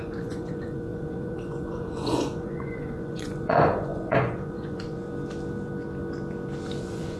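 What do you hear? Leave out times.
A glass of water being handled and drunk from.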